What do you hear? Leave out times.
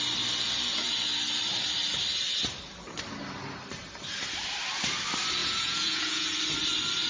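Automatic glass lid drilling machine running two work cycles.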